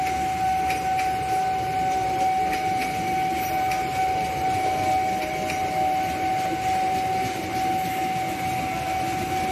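Passenger train coaches rolling past on steel rails: a steady rumble with faint wheel clicks about every half second, under a constant high-pitched whine.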